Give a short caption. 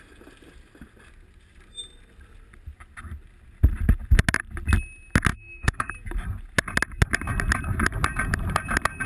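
A bicycle and its handlebar-mounted camera rattling and knocking as the bike rolls over a rough road surface.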